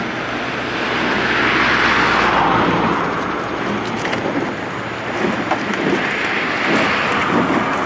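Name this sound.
wind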